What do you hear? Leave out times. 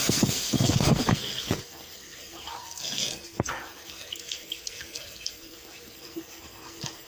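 Kitchen tap running water onto a condenser tumble dryer's plastic lint filter as it is rinsed, the splashing rising and falling as the filter is moved under the stream.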